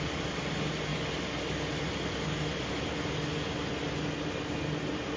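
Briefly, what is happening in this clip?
Scania L113CRB bus's rear-mounted 11-litre six-cylinder turbo CNG engine heard from inside the passenger cabin.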